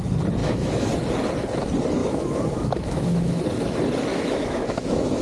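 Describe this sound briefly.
Snowboard sliding at speed over groomed piste snow: a steady rushing scrape mixed with wind on the microphone.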